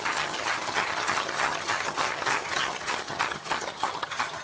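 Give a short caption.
Audience applauding.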